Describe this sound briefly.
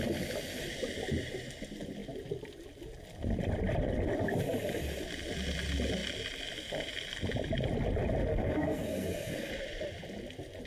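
Scuba diver breathing through a regulator underwater.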